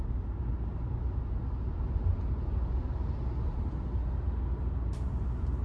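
Steady low rumble of a car's engine and tyre noise heard from inside the cabin while cruising at highway speed.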